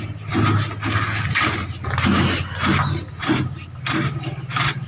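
Threaded metal gland of a hydraulic cylinder being screwed onto the cylinder body by hand after a reseal: faint metal-on-metal rubbing and scraping with light knocks, one sharper click about one and a half seconds in, over a faint steady low hum.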